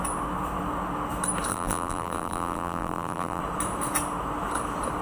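Steady machinery hum, with a few faint, light metallic clinks from steel fuel pump parts being handled.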